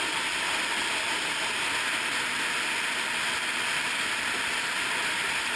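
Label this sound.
waterfall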